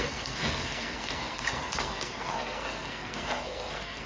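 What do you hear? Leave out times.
Plastic spatula stirring and tossing a beef and capsicum stir-fry in thickened sauce in a non-stick wok: soft swishing and wet sloshing, with scattered clicks of the spatula against the pan.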